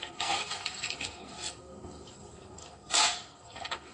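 Cardstock being slid into place on a Scor-Pal scoring board with soft paper rustling, then one sharp plastic click about three seconds in as the bone folder is pulled from its clip holder on the board.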